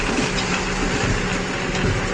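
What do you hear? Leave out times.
Egg-battered chicken pieces sizzling as they fry in oil in a metal kadai. A metal spatula scrapes around the pan now and then and gives a few sharp knocks against it as the pieces are turned; the knocks are the loudest sounds.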